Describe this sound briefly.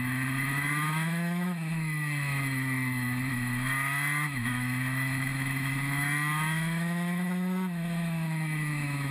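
KTM SX 144 two-stroke single-cylinder engine, ridden hard as a supermoto: its pitch climbs steeply under acceleration, drops sharply at each upshift.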